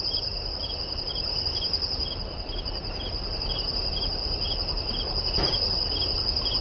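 Crickets chirping: a continuous high trill with a second, lower chirp repeating about two and a half times a second.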